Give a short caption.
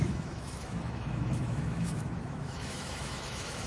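American alligator bellowing.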